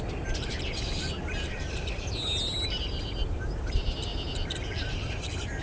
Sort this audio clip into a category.
Soundscapes > Nature